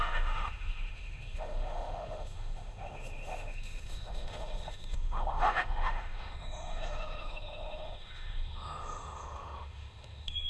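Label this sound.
animal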